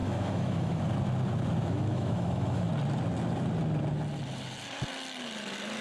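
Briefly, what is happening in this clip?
Big mega mud truck engines revving hard as the trucks churn through a mud bog pit, the pitch rising and falling sharply with the throttle.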